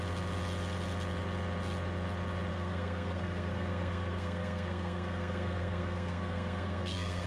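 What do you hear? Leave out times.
A farm engine powering corn-harvest machinery runs steadily.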